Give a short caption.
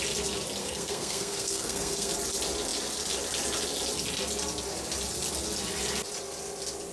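A thin stream of liquid jets from the nozzle of a homemade baking-soda-and-vinegar bottle rocket and splashes steadily into a bathtub, driven out by the gas pressure from the reaction.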